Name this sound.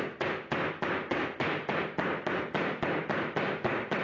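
plastic tub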